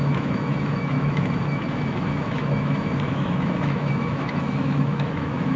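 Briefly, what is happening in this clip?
RepRap 3D printers running, their stepper motors and belt drives making a steady hum with a thin, high, constant whine.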